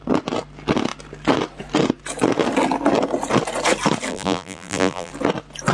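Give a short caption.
Hard clear ice chunks being bitten and chewed close to a lapel microphone.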